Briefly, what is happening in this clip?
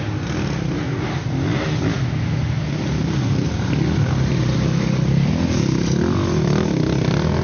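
Motocross motorcycle engines running and revving on an off-road track.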